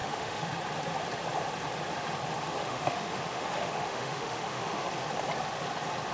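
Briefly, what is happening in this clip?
Steady rushing water noise, with a few short sharp pops scattered through it.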